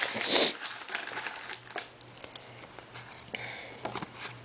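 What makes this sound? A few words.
card pack wrapper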